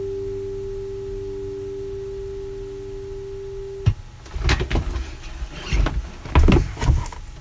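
Acoustic guitar's final chord ringing and slowly fading, then cut off abruptly about four seconds in as the strings are damped. Then irregular rustling and knocks from someone moving right by the phone's microphone.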